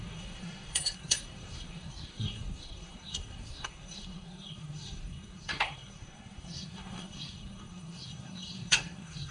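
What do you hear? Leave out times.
Wrench and hand tools clinking and knocking on the rusty nuts and steel shanks of a tractor-mounted cultivator, as bolts are loosened to straighten the bent shanks.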